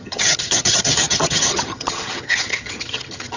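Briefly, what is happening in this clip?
Hand sanding of a steel spoon-carving blade (scorp) clamped in a vise with 600-grit sandpaper: quick back-and-forth strokes of abrasive on steel, a gritty rasping, in spells broken by a few short pauses.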